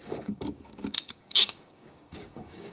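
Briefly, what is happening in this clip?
Irregular clicks, knocks and rubbing as plastic PEX water tubing and a metal hand tool are worked against wooden ceiling joists.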